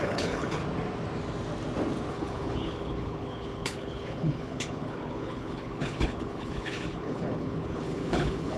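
Street-food stall ambience: a steady background din with scattered sharp metal clinks and knocks of cooking utensils at the griddles.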